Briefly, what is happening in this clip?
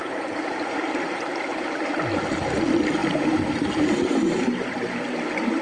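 Underwater sound of scuba divers breathing through regulators.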